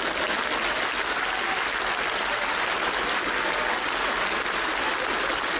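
Studio audience applauding, a dense steady clatter of many hands that thins out near the end.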